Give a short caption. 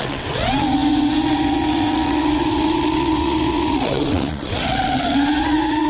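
Armattan Rooster FPV quadcopter's brushless motors and propellers whining, heard from the onboard camera with wind rush beneath.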